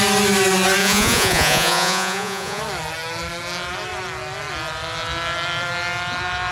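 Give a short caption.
A 116cc underbone drag motorcycle revving hard and accelerating away.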